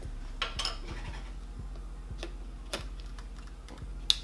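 A camera being handled: scattered light plastic clicks and a brief rustle about a second in, with one sharp click near the end.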